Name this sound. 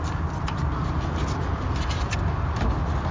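wire handling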